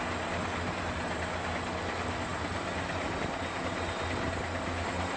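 A MAZ dump truck's diesel engine running steadily at a constant speed while the truck stands with its tipper body raised.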